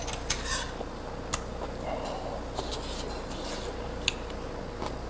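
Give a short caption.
A man chewing and biting mouthfuls of sundae-gukbap soup and boiled pork stomach, with scattered sharp clicks.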